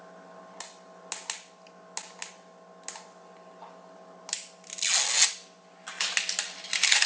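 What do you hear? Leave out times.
Plastic jars of acrylic nail powder being handled: a few light clicks and taps.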